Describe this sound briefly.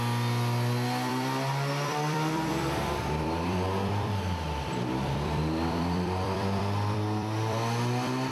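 Mazda RX-3's rotary engine running under load on a chassis dyno, mostly holding steady revs, with its pitch dipping and climbing back a few times.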